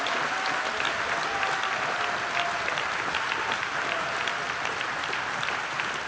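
A large audience applauding steadily, easing off slightly near the end.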